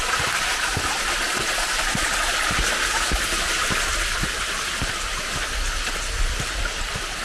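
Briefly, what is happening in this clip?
Water running in a small stone-lined mountain stream, a steady even hiss.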